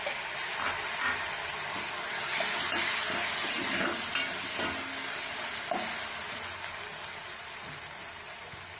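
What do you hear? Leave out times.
Spice masala sizzling in hot oil in a black kadai while a steel spoon stirs it, with a few sharp clicks of the spoon against the pan.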